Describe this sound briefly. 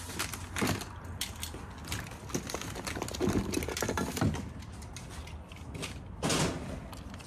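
Small toy cars and trucks being handled, with crinkling and rustling and scattered short clicks and knocks.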